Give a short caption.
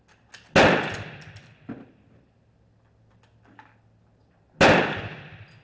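Rifle shots on a range.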